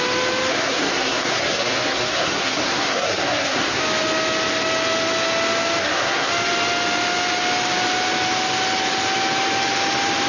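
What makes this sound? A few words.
electric motor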